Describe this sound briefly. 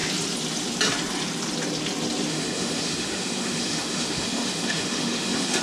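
Breaded fish frying in hot oil in a cast iron skillet, a steady sizzle.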